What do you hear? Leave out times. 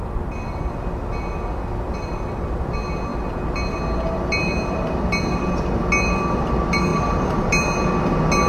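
Amtrak AEM-7 electric locomotive and its passenger cars rolling past at low speed.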